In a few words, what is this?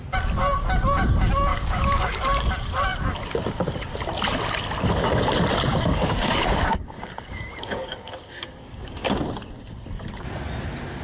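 goose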